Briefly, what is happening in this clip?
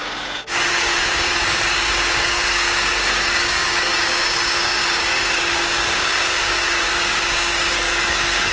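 Cordless drill with a long 12-inch, 3/16-inch bit running at a steady speed, drilling a bolt hole through a flaperon hinge bracket on an aircraft wing.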